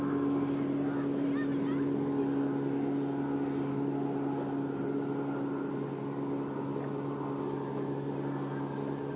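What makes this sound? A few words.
boat engine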